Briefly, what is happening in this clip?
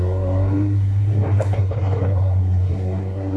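SEAT Leon Cupra engine heard from inside the cabin, pulling under acceleration, its note climbing with the revs and falling back several times.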